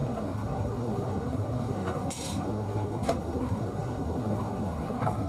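Hoover Visiontech Infinity VTV581NC tumble dryer running on its main drying stage, the drum turning with a steady low rumble as laundry tumbles. A few sharp knocks come through, the loudest about two seconds in.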